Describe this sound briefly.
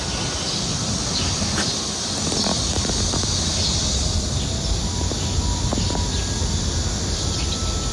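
Outdoor summer ambience: a steady high-pitched insect buzz, with a low rumble underneath and a few faint short chirps and ticks.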